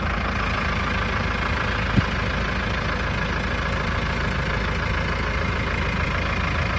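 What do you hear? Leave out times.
Tata 207 pickup's diesel engine idling steadily while its hydraulic tipper raises the load bed.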